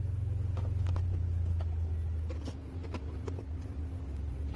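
Scattered plastic clicks and knocks from hands working inside the tub of an opened top-loading washing machine, a louder click near the end, over a low steady hum that dies away about three seconds in.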